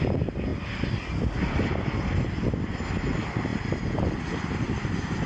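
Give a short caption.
Bombardier CRJ regional jet landing, its twin rear-mounted jet engines running at low approach power as it passes close by and touches down. The engine noise is a heavy, rough low rumble.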